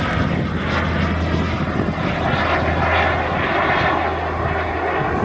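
Turbine engine of a radio-controlled model jet flying overhead: a steady rushing jet noise.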